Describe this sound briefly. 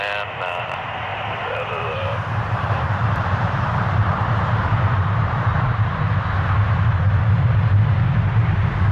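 Boeing 767 jet airliner on final approach with its gear down, flying over.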